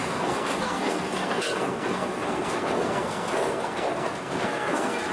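The Cedar Point and Lake Erie Railroad's narrow-gauge train running along the track, heard from on board: a steady rumble and rattle of the moving cars, with irregular clacks from the wheels.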